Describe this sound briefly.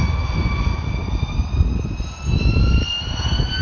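Hyundai Veloster N ETCR electric race car at speed: its mid-mounted electric motor whines in several tones that rise in pitch as it accelerates, over a low rumble of tyres and wind when it passes close.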